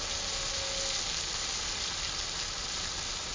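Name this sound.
truck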